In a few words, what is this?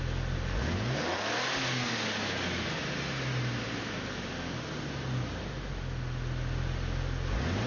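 car exhaust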